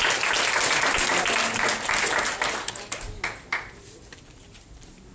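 Audience applauding, loud at first and dying away about three and a half seconds in.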